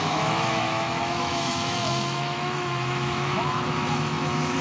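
Demolition-derby pickup trucks' engines revving hard, the main engine note climbing briefly at the start and then held at high, steady revs.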